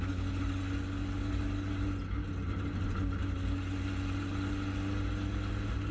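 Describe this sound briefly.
Four-cylinder ministock dirt-track race car's engine heard from inside the cockpit, running hard at racing speed.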